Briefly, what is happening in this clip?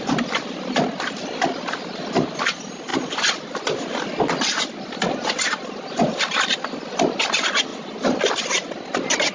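Steel trowel scraping sand-cement mortar out of a metal pan and slapping it onto a brick wall: a dense, irregular run of scrapes and clicks.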